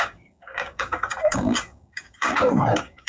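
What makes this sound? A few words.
tools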